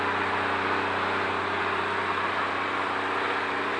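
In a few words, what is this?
machinery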